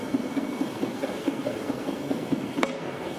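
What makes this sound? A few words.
boiling pot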